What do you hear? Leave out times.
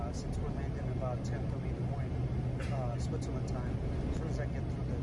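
Steady drone of an airliner cabin with a constant low hum, with a man talking over it.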